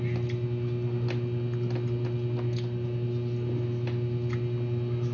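Loud, steady electrical mains hum throughout, with faint scattered clicks of food being handled and eaten.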